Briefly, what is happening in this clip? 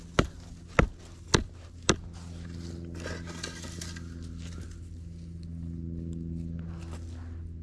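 Footsteps crunching on gravel railroad ballast.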